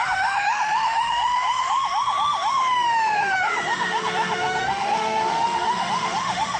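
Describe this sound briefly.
Emergency-vehicle sirens of an approaching convoy.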